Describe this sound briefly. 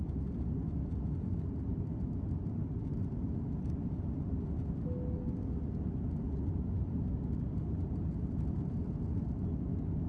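Jet airliner's engines at takeoff power heard from inside the cabin: a steady, deep rumble with rushing noise as the plane rolls down the runway and climbs away.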